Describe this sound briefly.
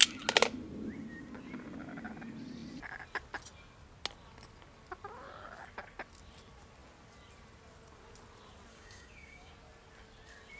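Scattered sharp clicks and snaps of hand tools working on electrical wire, among them a wire stripper, with short bird calls in the background.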